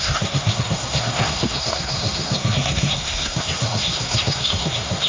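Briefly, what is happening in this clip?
An engine idling steadily with a low, even hum.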